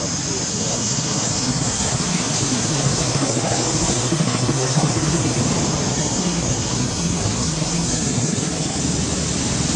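A motor vehicle's engine running steadily, a low rumble that grows louder about two and a half seconds in and then holds.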